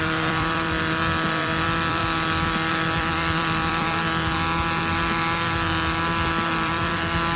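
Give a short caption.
Off-road race buggy's engine running at a steady high speed, heard from a vehicle pacing alongside, with road and wind noise.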